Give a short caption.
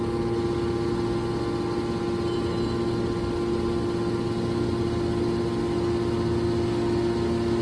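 Aluminum can baler's electric motor and hydraulic pump running steadily: a continuous machine hum with a few steady tones over it.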